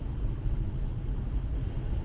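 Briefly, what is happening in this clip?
A car driving, heard from inside the cabin: a steady low rumble of tyres and engine.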